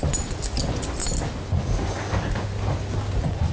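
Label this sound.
footsteps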